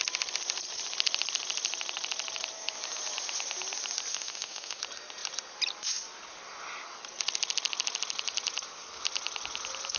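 Hand-operated stand-up air pump inflating the top air chamber of an inflatable paddleboard: a dense run of rapid clicks and squeaks with hisses of air, breaking off briefly a couple of times.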